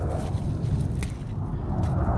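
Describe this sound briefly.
Fighter jet flying overhead.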